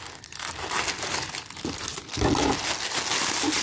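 Plastic courier mailer bag crinkling and rustling as it is cut open with scissors and pulled apart by hand, growing louder about halfway through.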